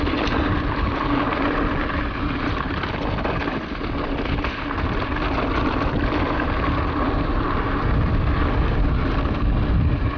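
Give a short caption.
A mountain bike rolling along a dirt trail, its tyres crunching over dirt and gravel, with scattered knocks and rattles from the bike and gusts of wind rumbling on the action-camera microphone.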